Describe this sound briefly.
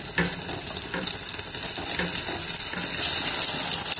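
Beaten eggs frying in olive oil in a non-stick pan.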